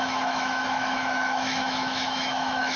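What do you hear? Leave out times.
Handheld electric hair dryer running steadily.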